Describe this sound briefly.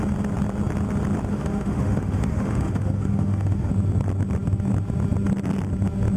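DJI Phantom quadcopter's motors and propellers buzzing steadily with a constant hum, heard from the onboard camera.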